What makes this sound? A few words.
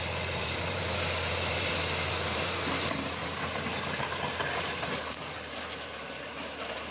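bulldozer engine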